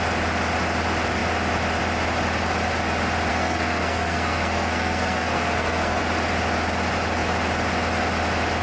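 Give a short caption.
Light touring aircraft's piston engine and propeller running steadily in flight, heard from inside the cabin: a deep, unchanging drone with a steady hiss above it.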